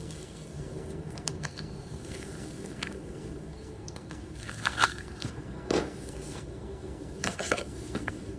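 Cloud slime thickened with instant snow being squeezed and pulled apart by hand, giving short crackling, crunchy pops, the loudest about halfway through, over a steady low hum.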